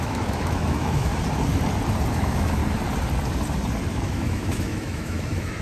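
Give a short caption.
Steady rain falling.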